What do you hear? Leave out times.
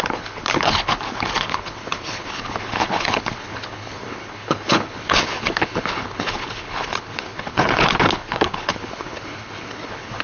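Plastic snack wrappers crinkling and rustling as they are handled and torn open, in irregular bursts with sharp crackles.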